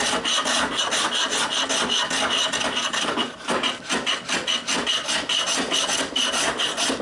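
Hand plane taking quick, repeated shavings off the edges of two wooden boards clamped in a vise, about three strokes a second with a short pause about three and a half seconds in.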